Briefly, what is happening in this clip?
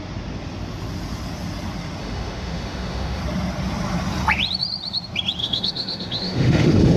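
Scania R-series semi-truck with a container trailer approaching, its diesel engine hum growing steadily louder.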